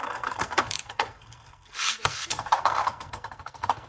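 Two Beyblade Burst spinning tops, Choz Achilles and a Phoenix build, clashing and clattering against each other and the walls of a plastic stadium in rapid clicks and knocks, with a short lull about one and a half seconds in.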